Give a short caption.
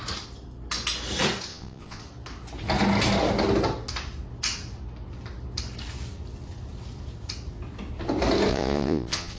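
Someone moving about a room handling things: scattered light clicks and knocks.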